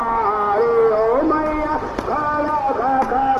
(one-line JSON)
{"title": "Omkareshwar, Madhya Pradesh, Inde - Morning atmosphere", "date": "2015-10-16 11:45:00", "description": "From a rooftop: people, praises and life", "latitude": "22.24", "longitude": "76.15", "altitude": "184", "timezone": "Asia/Kolkata"}